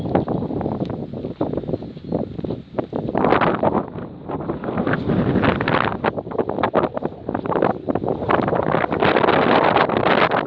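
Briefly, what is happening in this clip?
Wind buffeting a phone's microphone, a loud rough rumble that rises and falls in gusts.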